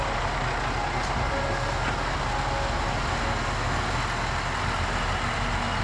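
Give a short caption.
KiRo 185-series diesel railcars pulling out of a station past the listener, their diesel engines working under power with wheels rumbling over the rails.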